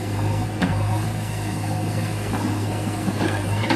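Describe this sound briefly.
JCB 3DX backhoe loader's diesel engine running steadily while the backhoe arm digs soil.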